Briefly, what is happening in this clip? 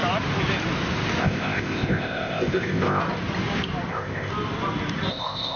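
Busy street sound: many people talking at once over running traffic.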